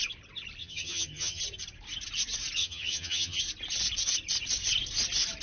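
A flock of budgerigars chattering: a dense, continuous stream of rapid high chirps and warbles, a little quieter in the first couple of seconds and busier after.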